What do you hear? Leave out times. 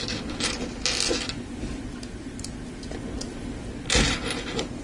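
LEGO bricks and plates clicking and clattering as they are handled and pressed together by hand: irregular sharp clicks, with a few louder bursts.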